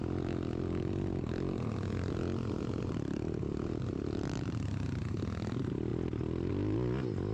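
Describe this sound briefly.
A 190cc single-cylinder pit bike engine running hard under throttle.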